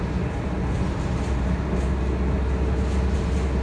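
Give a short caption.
City transit bus driving along, heard from inside the passenger cabin: a low engine rumble that swells and eases in stretches over steady road noise, with scattered short rattles.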